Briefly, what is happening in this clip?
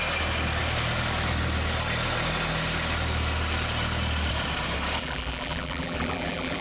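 Trailer-mounted industrial vacuum loader running steadily: a loud engine and blower drone with air rushing through the suction hose.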